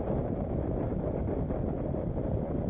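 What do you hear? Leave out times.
Wind rushing over the microphone of a motorcycle in motion, a dense steady noise mixed with engine and road noise.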